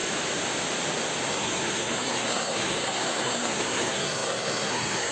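Steady rushing of a small waterfall cascading down a rock face, fading out at the very end.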